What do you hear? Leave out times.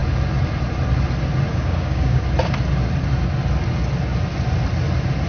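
Oat and banana pancake batter frying in a nonstick pan.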